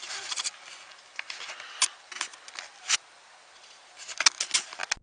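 Rustling and sharp clicks of handling close to the microphone, with clothing and fingers brushing near the camera. Busiest at the start and again near the end, sparse in the middle, and the sound cuts out completely for a moment just before the end.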